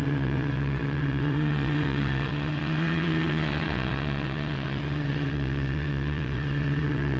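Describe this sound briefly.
Snowmobile engine running steadily at trail-cruising speed, heard from the sled itself.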